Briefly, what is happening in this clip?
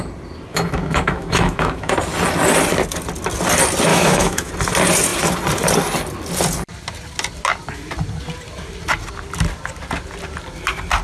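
Flat coiled steel spring being wound tight by hand around a shaft: metal strip clicking and scraping as the coils slide over one another.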